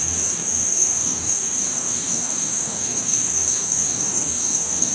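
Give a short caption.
Steady, high-pitched chorus of insects trilling in the background, unbroken throughout.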